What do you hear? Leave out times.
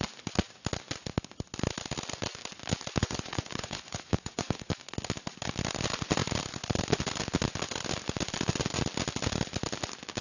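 Ground fountain firework spraying sparks: a high, steady hiss with dense, rapid crackling over it.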